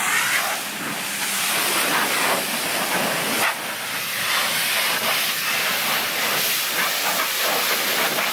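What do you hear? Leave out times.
High-pressure water jet from a coin-operated car wash lance spraying a car's side panels and wheels: a loud, steady hiss. Its tone shifts as the jet moves across the bodywork and tyres.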